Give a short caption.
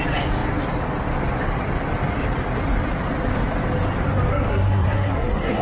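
City street ambience: a steady low rumble of road traffic with passers-by talking.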